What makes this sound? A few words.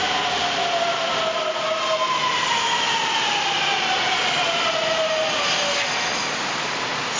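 subway train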